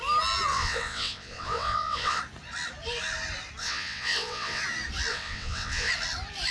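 A mixed flock of gulls calling, many short calls that rise and fall in pitch overlapping each other, several every second.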